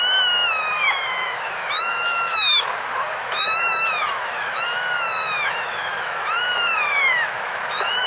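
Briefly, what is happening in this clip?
Kitten mewing.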